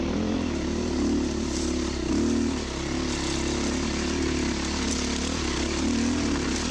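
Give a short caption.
Beta dirt bike engine running continuously, the throttle rising and falling as it rides, with a few knocks from the bike over rough ground.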